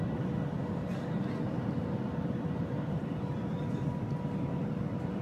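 Shanghai Maglev train running at speed, heard from inside the passenger cabin: a steady low rumble with a faint steady hum over it.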